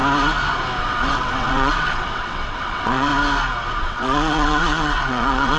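Yamaha YZ125 two-stroke dirt bike engine revving up and down over and over as the throttle is opened and closed on the trail.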